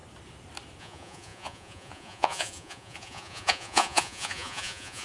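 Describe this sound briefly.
Hands handling and opening a small cardboard box of accessories.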